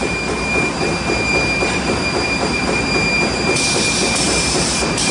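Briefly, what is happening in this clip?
Diaper production line machinery running steadily, with a constant high whine over a low rumble.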